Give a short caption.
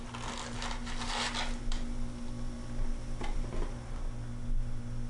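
Small clicks, rustles and clatter of kitchen items being handled.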